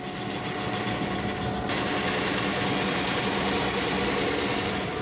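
Kearney & Trecker 2HL horizontal milling machine running as its power feed traverses the table, a steady mechanical whir with a gear hum that gets louder and brighter about one and a half seconds in.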